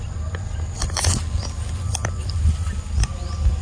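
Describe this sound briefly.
A young macaque biting and chewing ripe mango flesh: irregular wet smacks and clicks of eating.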